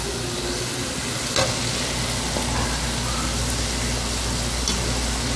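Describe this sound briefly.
Batter fritters frying in hot oil in an aluminium pot, a steady sizzle, broken by a few sharp clicks.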